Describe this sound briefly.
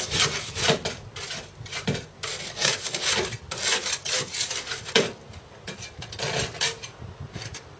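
A yacht's hull bottom being scraped by hand with a long-handled tool.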